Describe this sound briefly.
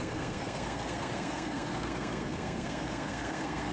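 Diesel passenger train running past with a steady rumble.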